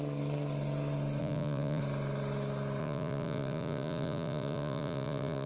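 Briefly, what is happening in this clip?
Dodge Ram pickup's Cummins diesel revving up and held at high, steady revs under full load as it drags a weight-transfer sled.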